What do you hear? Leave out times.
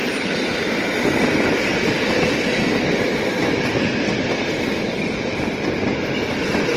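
PKP Intercity passenger coaches rolling past on the track, a steady rumble and hiss of wheels on rail.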